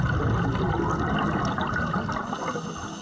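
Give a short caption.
Scuba diver breathing underwater through a regulator.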